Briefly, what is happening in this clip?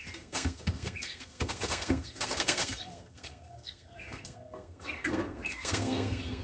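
A caged black-naped oriole fluttering its wings and chirping briefly while its cage clatters with a few knocks as it is carried and hung on a hook.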